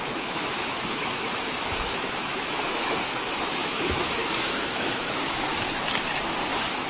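Shallow stream water running over stones: a steady rushing and babbling.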